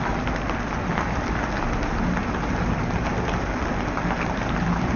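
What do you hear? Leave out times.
Steady rain pattering.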